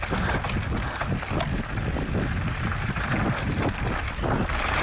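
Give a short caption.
Wind rumbling on the microphone during a fast mountain-bike descent, with tyres running over rough rocky ground and frequent short knocks and clatters from the bike.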